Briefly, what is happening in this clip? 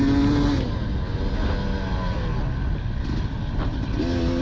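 KTM dirt bike engine revving hard at race pace, its pitch rising and falling again and again as the rider works the throttle and gears. Wind rushes over the bike-mounted microphone throughout.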